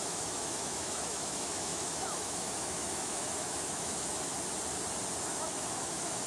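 Steady rushing of the Tortum Waterfall and the white-water cascade below it, an even, unbroken water noise.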